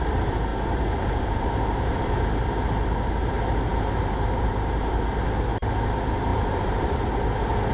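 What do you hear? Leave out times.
Cessna 172 Skyhawk's piston engine and propeller droning steadily, heard inside the cockpit in flight.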